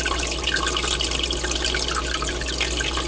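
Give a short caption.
Steady trickling and splashing of water circulating in an aquarium, with a low steady hum underneath.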